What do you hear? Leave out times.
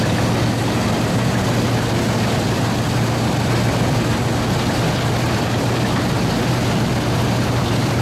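Vintage Allis-Chalmers self-propelled combine running steadily while cutting and threshing standing grain. A constant low engine hum sits under a dense, even noise from the machine.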